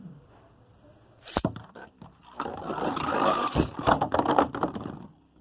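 Two 3D-printed Beyblade spinning tops in a plastic Beyblade stadium: a couple of sharp clacks about one and a half seconds in, then a dense rattling whir of the tops grinding on the stadium floor, broken by sharp clacks as they collide. The noise dies away shortly before the end.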